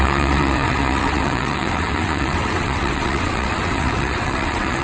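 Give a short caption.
Diesel engine of a long-distance coach running at low speed as it manoeuvres.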